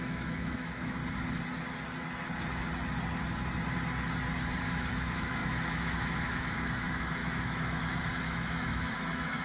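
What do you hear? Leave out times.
Rice combine harvester running, a steady engine drone.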